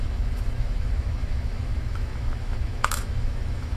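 Small metallic clicks as lock pins are tipped out of a lock cylinder's plug into a plastic pinning tray. There are a couple of faint ticks early and one sharper click about three seconds in, over a steady low rumble.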